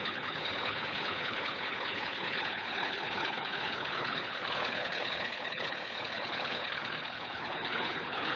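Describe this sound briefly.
Scania R580's 16-litre V8 diesel running steadily, loud when heard close by beside the chassis behind the cab.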